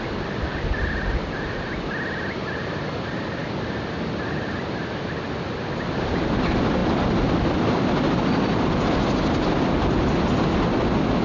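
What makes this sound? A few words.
waterfall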